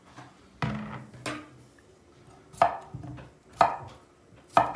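A chef's knife cutting a raw potato into wedges on a wooden chopping board, the blade knocking on the board about once a second.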